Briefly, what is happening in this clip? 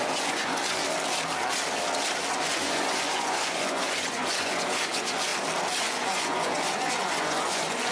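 Two-shaft tyre shredder's toothed cutter discs tearing whole car tyres apart: a loud, unbroken machine din full of sharp cracks and crunches as the rubber is ripped.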